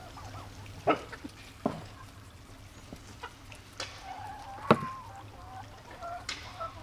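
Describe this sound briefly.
Chickens clucking.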